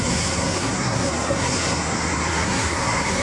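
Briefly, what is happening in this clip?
Steady road and engine noise heard from inside a car moving at motorway speed, with a droning hum that wavers slightly in pitch.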